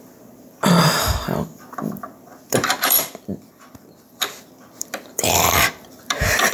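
Small metal clicks and rattles of a Kenmore sewing machine's hook-race parts being fitted back in by hand, with scattered rubbing handling noise and a louder half-second burst of noise a little before five and a half seconds in.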